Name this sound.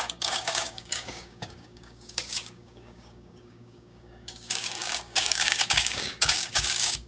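aluminium foil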